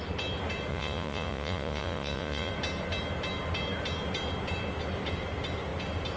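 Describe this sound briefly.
Diesel passenger locomotive standing and idling, a steady low engine hum that neither rises nor falls.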